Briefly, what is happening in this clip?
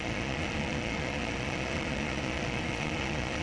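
Cabin drone of a Piper PA-28 Archer's four-cylinder Lycoming engine and propeller, steady and unchanging during a descent on approach.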